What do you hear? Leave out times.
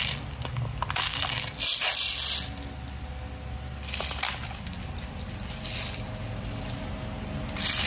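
Plastic 6 mm airsoft BBs being loaded into the KJ Works CZ Shadow 2 gas pistol magazine.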